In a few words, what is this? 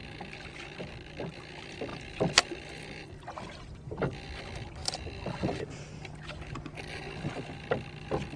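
boat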